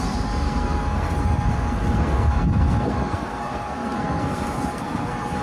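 Steady electrical hum of two held tones from a BP Pulse rapid charger running its pre-charge safety checks, over wind rumbling on the microphone. A brief low thump comes about two seconds in.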